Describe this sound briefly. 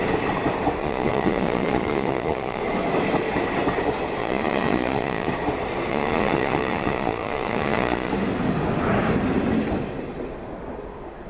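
Train running on rails.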